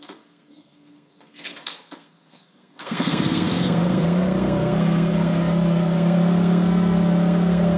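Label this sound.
motorcycle engine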